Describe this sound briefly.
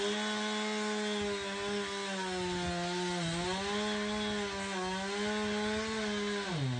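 Gas chainsaw throttled up from idle and cutting wood, its engine pitch dipping as it bogs in the cut.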